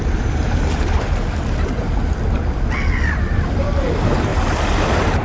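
Outdoor lakeshore ambience: steady wind noise on the microphone over lapping water, with a couple of short calls near the middle.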